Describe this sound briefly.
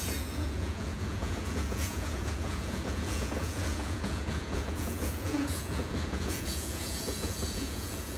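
Freight train of tank cars, boxcars and covered hoppers rolling past: a steady low rumble from the wheels on the rails, with sharp clacks and brief high squeals at irregular moments.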